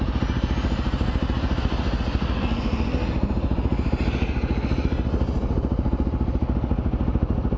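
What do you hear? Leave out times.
Motorcycle engine idling steadily, heard from the rider's seat while queued in slow traffic.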